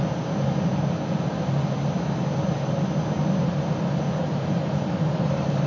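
Steady whirring hum of a running minicomputer installation: cooling fans and the spinning disk drive of a DEC PDP-11/70 during boot, with a faint high steady whine above it.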